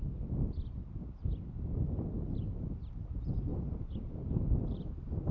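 Strong gusty wind buffeting the microphone: a loud, uneven low rumble, with faint short high chirps scattered through.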